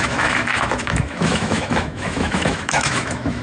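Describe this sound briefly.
Black-and-tan dog panting hard after a walk.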